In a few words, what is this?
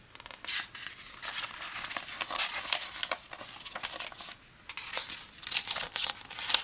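paper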